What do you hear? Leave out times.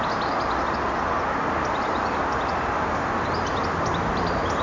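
Diesel locomotive engines at a distance: first a Class 66 running light.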